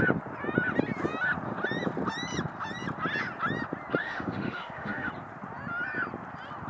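Geese honking, their calls following one another about two or three times a second and thinning out toward the end, over a low rough background noise.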